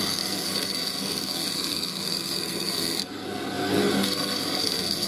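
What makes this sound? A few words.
wood lathe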